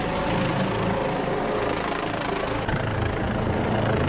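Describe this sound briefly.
Rescue helicopter holding overhead during a hoist operation: steady rotor and engine noise.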